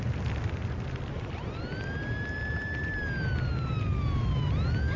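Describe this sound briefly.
A siren wailing.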